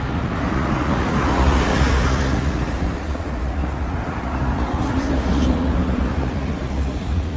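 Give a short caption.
City street traffic: a steady rumble of road noise.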